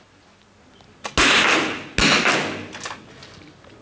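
Two smallbore .22 rimfire target rifle shots about a second apart, the first just after a faint click; each sharp crack rings on and dies away over about a second in a reverberant indoor hall.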